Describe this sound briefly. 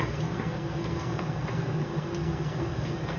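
Eating and drinking at a table: irregular small clicks and ticks from chewing, chopsticks and a glass jar, over a steady low hum.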